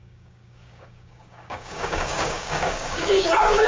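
A man's long, breathy, hissing laugh. It starts about halfway through and grows louder, with his voice breaking into it near the end.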